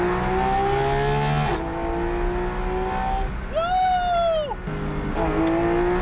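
Porsche 911 GT3 RS's naturally aspirated flat-six accelerating hard, its pitch climbing through the revs and dropping at an upshift about one and a half seconds in, then climbing again. Around three and a half seconds in, a short higher-pitched wail rises, holds and falls, and the engine then picks up again from lower revs.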